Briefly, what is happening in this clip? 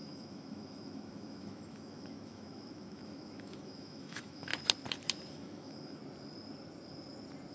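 Crickets trilling faintly and continuously at a high pitch.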